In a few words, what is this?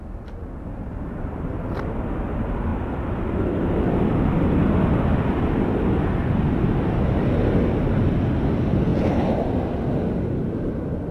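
jet aircraft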